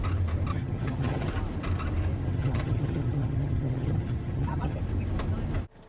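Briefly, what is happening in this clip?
A small bus driving on a gravel road, heard from inside the cabin: a loud steady low drone of engine and tyres with rattling and crunching from the gravel.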